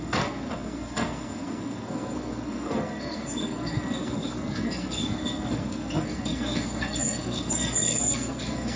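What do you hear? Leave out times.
Komatsu PC200 hydraulic excavator's diesel engine running steadily under digging load as it scoops and dumps soil.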